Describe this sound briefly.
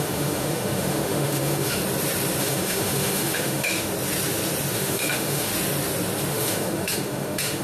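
Metal spatula scraping and knocking against a stainless steel wok as sliced beef and onion are stir-fried, giving about a dozen sharp clicks. A light sizzle and a steady hum run underneath.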